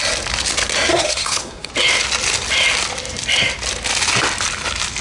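Irregular crinkling and rustling, like plastic or paper wrapping being handled, with a few small clicks.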